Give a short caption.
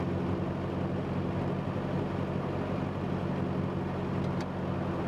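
Ford 640 tractor's four-cylinder engine running steadily.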